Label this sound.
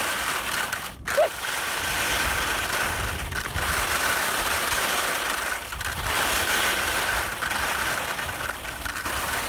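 skis on snow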